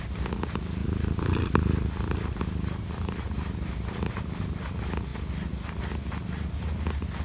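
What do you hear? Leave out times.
Domestic cat purring steadily and softly while being rolled with a bristled massage roller, a sign it is enjoying the massage.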